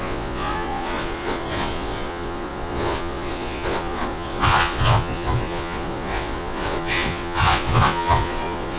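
Computer keyboard keys pressed now and then, separate sharp key clicks rather than continuous typing, with a few louder strokes about halfway and near the end, over a steady low hum.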